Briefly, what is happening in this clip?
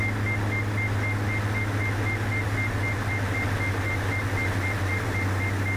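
Diamond DA42 Twin Star's two propeller engines running steadily in flight, heard from inside the cockpit as a loud, constant low drone.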